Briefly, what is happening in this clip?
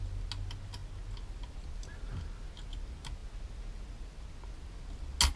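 Small light clicks and taps of metal parts being handled as a Land Rover TD5 starter motor solenoid is taken apart by hand.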